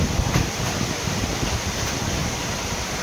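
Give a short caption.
Pedestal electric fan running: a steady rush of air.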